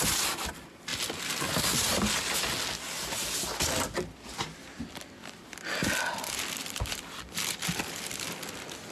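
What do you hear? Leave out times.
Plastic packaging crinkling and rustling as a bag is unwrapped and handled.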